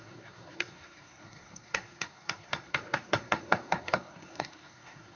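A knife cutting slices in a tray of milk-soaked güllaç, the blade knocking the bottom of the baking dish in sharp clicks: a few scattered ones, then a quick run of about five a second from about two seconds in to about four.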